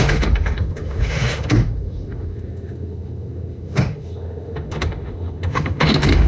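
Rustling and knocks of a handheld phone being carried while walking, with a single sharp click about four seconds in and a cluster of knocks and rattles near the end as the front door is reached and opened.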